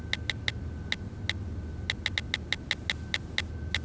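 Irregular, quick clicks of someone typing a message on a smartphone, about twenty taps, getting louder in the second half.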